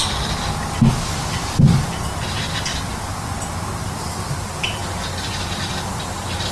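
Sowtech CM6811 3.5-bar steam espresso machine brewing: faint crackling and dripping of espresso into the glass carafe over a low steady hum. Two short low knocks about a half and one and a half seconds in.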